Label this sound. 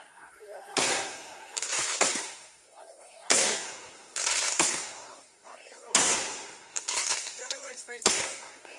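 fireworks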